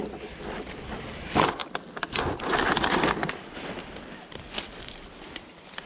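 Dry brush and grass crunching and rustling, along with a plastic trash bag crinkling, while litter is picked up with a grabber tool. Scattered sharp clicks and snaps run through it, and the loudest rustle comes about two and a half seconds in.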